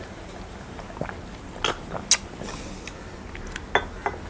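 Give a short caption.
Chewing latok (sea grapes): scattered soft pops and clicks as the juicy beads burst in the mouth, over a low steady background.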